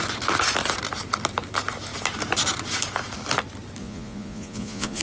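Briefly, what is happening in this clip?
Thin, papery stickers being peeled off a plastic-feeling sticker sheet, with irregular crinkling and rustling of the sheet and small taps as they are pressed onto a planner page.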